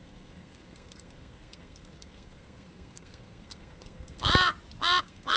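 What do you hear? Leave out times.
Common raven calling with harsh croaks.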